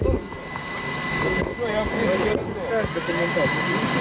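A steady engine drone with a steady high whine coming in about one and a half seconds in, broken by two sharp clicks about a second apart.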